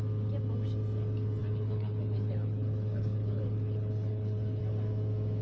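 Steady drone of an airliner cabin in flight: a loud, deep, unchanging hum with fainter steady tones above it, cutting off suddenly at the end.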